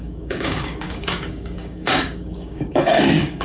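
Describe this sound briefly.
Metal spoon scraping and clinking against a small tin of oysters, in scattered short strokes.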